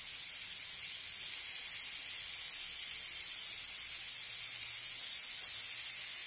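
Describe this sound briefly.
Lightly steamed cauliflower florets sizzling as they fry in hot oil in a steel kadai.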